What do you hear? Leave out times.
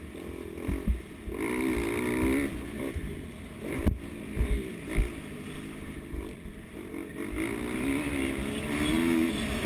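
Dirt bike engine heard from on board, revving up and falling back again and again as the rider works the throttle through the gears, with sharp knocks here and there.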